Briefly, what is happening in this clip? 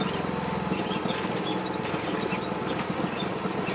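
Off-road vehicle engine running under way, with tyre and trail noise; its pitch shifts a couple of times as the ride changes pace.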